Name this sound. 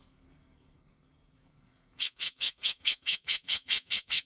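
bulbul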